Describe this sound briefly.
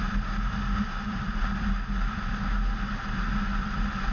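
BMW K1600GTL motorcycle's inline-six engine running at a steady cruise, with wind rush. The engine's pitch holds nearly even throughout.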